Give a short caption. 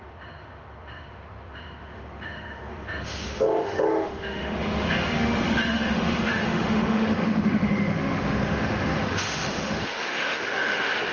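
Amtrak GE P42DC diesel locomotives drawing near and passing.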